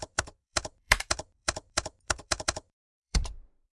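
Keys typed briskly on a computer keyboard: about ten quick clicky keystrokes, each a double click. About three seconds in comes one heavier keystroke with a low thud.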